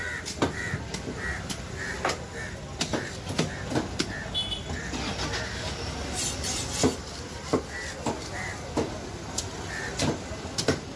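Large knife scraping down the tough scaled skin of a titan triggerfish, a sharp scrape about every half second. Street traffic rumbles underneath, with short crow-like calls.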